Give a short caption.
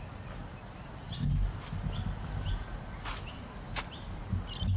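Birds chirping in short, scattered calls.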